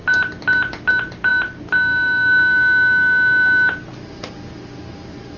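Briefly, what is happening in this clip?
Zoll ProPaq MD defibrillator charging to 200 joules.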